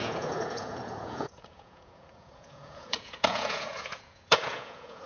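Skateboard on concrete: urethane wheels rolling, a few sharp clacks as the board is popped up onto a ledge, a stretch of scraping along it, then a loud slap about four seconds in as it lands, and rolling again.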